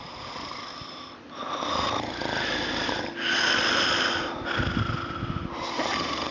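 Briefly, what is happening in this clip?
A person snoring.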